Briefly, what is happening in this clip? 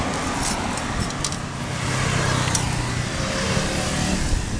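Stainless steel banding strap and its buckle clinking and rattling as they are handled and wrapped around a post, with cars passing in the background.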